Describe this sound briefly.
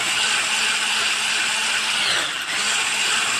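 Electric hand mixer whipping cold cream in a glass bowl, the beaters running steadily through cream that is thick and nearly firm.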